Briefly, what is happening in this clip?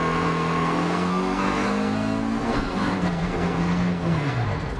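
Toyota MR2 (AW11) rallycross car's engine heard from inside the cabin on a fast lap, revving up and dropping back again and again through gear changes and lifts for the corners.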